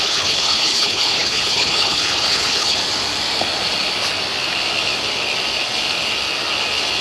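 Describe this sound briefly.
K'NEX ball machine running: its small electric motors and plastic gears give off a steady high whine.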